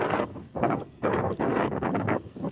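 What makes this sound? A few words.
wind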